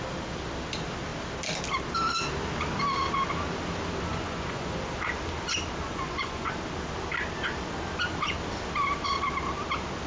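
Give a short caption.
Budgerigar chattering.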